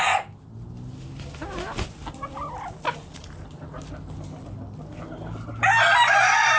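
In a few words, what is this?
rooster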